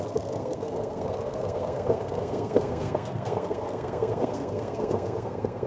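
Side-by-side utility vehicle driving by: its engine running with a steady rushing tyre and road noise and a few small clicks, starting suddenly just after the start.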